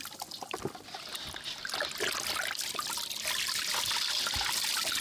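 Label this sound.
water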